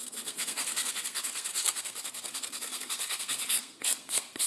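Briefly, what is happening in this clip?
Edge of a small laser-cut wooden part rubbed back and forth on sandpaper by hand, a dry scratchy sanding sound, taking off the dark laser residue so the edge will hold glue.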